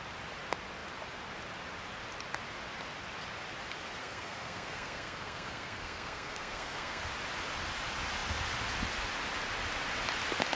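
Steady hiss of rain falling in a conifer forest, growing a little louder toward the end, with a few sharp ticks.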